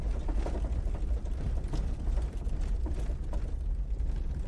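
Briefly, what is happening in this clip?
Jeep Cherokee XJ driving on a dirt road: a steady low rumble of engine and road noise.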